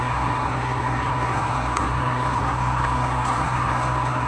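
The 13-horsepower engine of a high-pressure sewer jetter running at a steady speed, a constant low drone with a steady whine above it.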